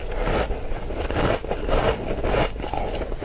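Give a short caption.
Metal spoon digging and scraping through a bowl of crushed white ice, with dense, quick crunching and crackling close to the microphone.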